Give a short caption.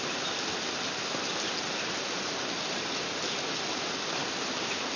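Steady heavy rain falling without a break: a dense, even hiss with many small drop ticks.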